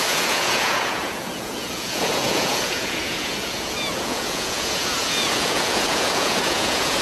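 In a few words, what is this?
diver bubbles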